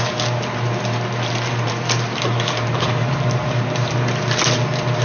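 Hands opening and handling a packet of book covers: soft rustling with many light, scratchy ticks of the packaging, over a steady low hum.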